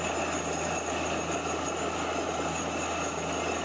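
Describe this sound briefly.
Truck-mounted borewell drilling rig running steadily as it drills, its engine and air compressor making a constant drone with a high whine on top, along with air and wet cuttings blowing out of the borehole.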